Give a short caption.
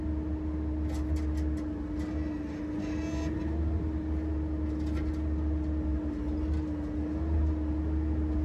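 Heavy excavating machine's engine running steadily with a constant hum and low rumble, broken by a few sharp knocks or clanks.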